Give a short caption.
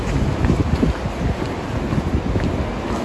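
Wind buffeting the microphone: an irregular low rumble that flutters up and down.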